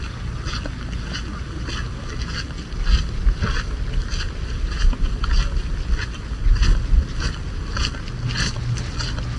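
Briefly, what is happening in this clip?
Wind buffeting the microphone in gusts.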